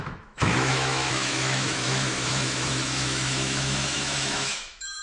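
Cordless drill driving a self-tapping screw to fasten a plastic mud guard, a short burst and then a steady whine for about four seconds. A phone starts ringing near the end.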